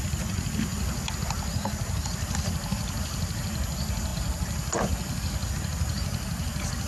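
Steady low rumble of wind on the microphone, with a few short sharp clicks; the loudest comes about five seconds in.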